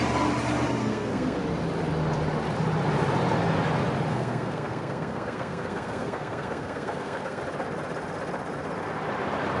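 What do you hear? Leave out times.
Vintage Leyland double-decker bus's diesel engine running as the bus drives along and turns in towards the listener. It dips a little.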